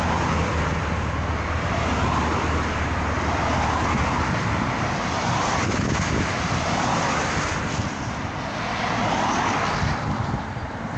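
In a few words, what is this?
car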